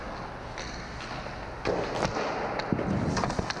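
Ice hockey goalie's skates scraping across the ice in hard post-to-post pushes, louder from about halfway through, with several sharp clicks and knocks of stick, pads and puck on the ice.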